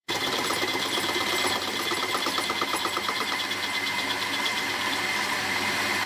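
Milling machine running with a 5/8-inch end mill cutting into a metal plate clamped in a vise, a steady mechanical sound with a fast even rhythm for a moment about halfway through. It stops abruptly near the end.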